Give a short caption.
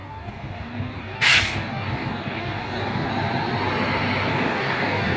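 Indian Railways electric locomotive passing close by.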